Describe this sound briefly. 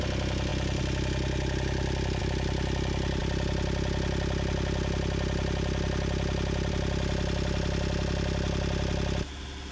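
Yacht's inboard diesel engine running steadily, heard close up from the engine compartment.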